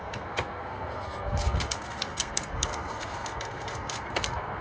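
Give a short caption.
Tent being pitched: a metal tent pole and its plastic clips clicking and rattling as they are fitted to the tent frame, with the nylon fly rustling.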